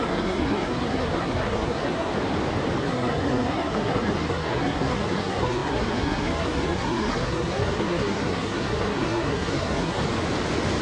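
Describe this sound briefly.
Mountain creek water rushing steadily, a constant even hiss.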